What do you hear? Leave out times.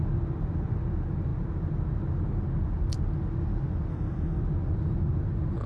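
Steady low rumble of a moving car, heard from inside the cabin.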